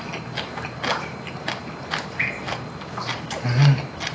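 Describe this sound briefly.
Chewing a full mouthful of a perilla-leaf wrap of braised monkfish, bean sprouts and rice, with many small mouth clicks and smacks. A short low hum.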